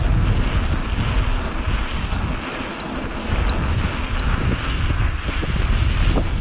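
Wind buffeting the microphone of a camera on a moving bicycle, over a low rumble from the tyres on rough, patched tarmac. The noise eases briefly about two and a half seconds in, then picks up again.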